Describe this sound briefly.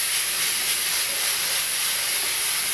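A metal spoon scraping and scooping thick, soft soap paste out of a plastic blender jar and into small plastic tubs, over a steady hiss.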